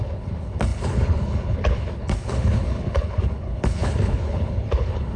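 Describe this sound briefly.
Starmine fireworks barrage.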